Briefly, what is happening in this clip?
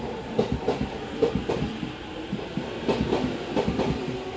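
JR East E231 series electric commuter train pulling away and accelerating past, its VVVF inverter and traction motors giving a rising whine. The wheels clack rhythmically over the rail joints.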